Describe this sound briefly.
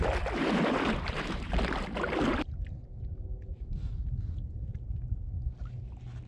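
Water rushing and splashing around an inflatable pontoon boat as it is rowed, rising and falling in surges with the oar strokes.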